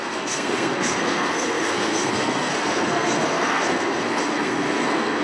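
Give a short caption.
Freight cars of a manifest train rolling past at close range: a steady rolling noise of steel wheels on rail.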